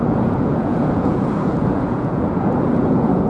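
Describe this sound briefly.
Harbour ambience with ships under way: a steady, dense rumble of engines and water noise.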